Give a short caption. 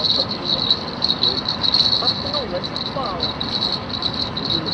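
Insects trilling steadily at one high pitch, with brief breaks now and then.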